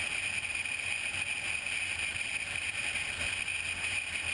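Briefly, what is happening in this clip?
Steady wind and road noise of a car cruising at highway speed, picked up by a GoPro Hero2 mounted on the hood.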